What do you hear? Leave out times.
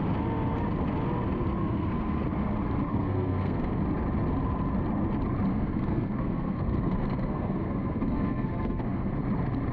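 Sprintcar's V8 engine racing, heard on board: loud and steady in level, its pitch wavering up and down with the throttle through the corners, over a dense rush of wind and road noise.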